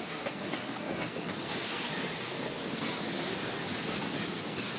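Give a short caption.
Freight train cars rolling past, steel wheels clacking over the rail joints.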